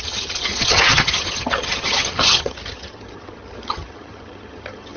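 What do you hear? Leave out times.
Plastic courier mailer bag crinkling and tearing as it is pulled open by hand, with scattered clicks and crackles of packaging being handled.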